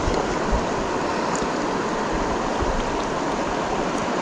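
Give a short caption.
Steady rushing of river water.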